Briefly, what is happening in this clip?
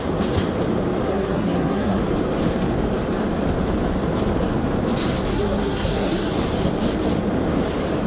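Passenger train running at speed, heard from an open window on board.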